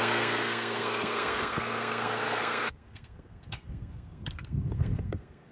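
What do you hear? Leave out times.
Craftsman push lawn mower's small engine running at a steady speed.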